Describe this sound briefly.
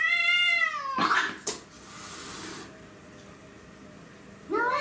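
Domestic cats yowling in a territorial standoff.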